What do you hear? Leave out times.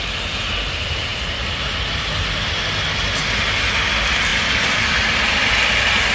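3.5 inch gauge live steam B2 locomotive running past on elevated track.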